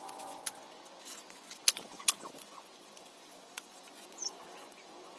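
A few sharp clicks and taps from a plastic car kidney grille being picked up and handled, the loudest two about one and a half seconds in.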